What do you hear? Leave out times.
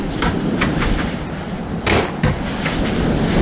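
Small soft balls thrown one after another, thumping against a house wall and plastic targets.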